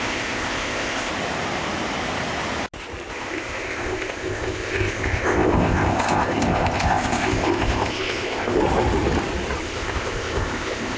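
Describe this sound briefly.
Fast mountain river rushing over rocks in rapids, a steady even roar of water.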